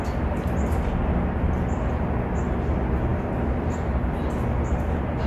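Steady outdoor ambience of a low hum and hiss, with faint short high chirps coming about once or twice a second.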